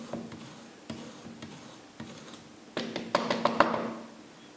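Parmesan cheese drawn lightly over a fine Microplane grater: soft scraping strokes and small taps, with a quicker run of strokes about three seconds in.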